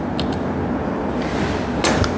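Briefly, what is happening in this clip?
Handling noises at a lab bench.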